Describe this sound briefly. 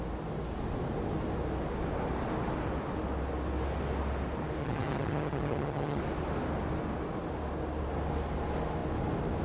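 General Motors factory floor ambience at medium activity: a steady low machinery rumble and hum under a broad wash of industrial noise.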